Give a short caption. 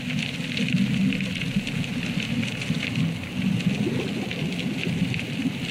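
Airlift suction pipe drawing silt and gravel off the seabed, heard underwater.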